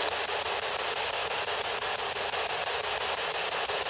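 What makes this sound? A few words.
spirit box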